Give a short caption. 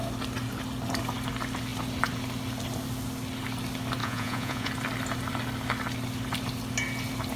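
Bánh tiêu dough deep-frying in hot oil in a stainless steel pot: a steady sizzle with scattered sharp clicks as the puffed donut is turned with wooden chopsticks. A steady low hum runs underneath.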